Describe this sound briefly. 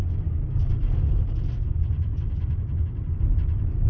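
Low rumble of a car's engine and tyres heard from inside the cabin as it drives slowly.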